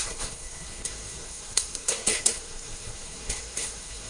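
A metal spatula stirs and scrapes minced mutton around an aluminium pressure cooker, with irregular sharp scrapes and clinks against the pot, a cluster of them about two seconds in. A faint sizzle of the meat frying in oil runs underneath.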